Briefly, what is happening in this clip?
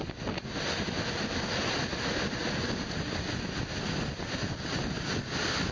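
Steady wind noise buffeting the microphone of a camera on a moving motor scooter, with the scooter's engine and road traffic underneath.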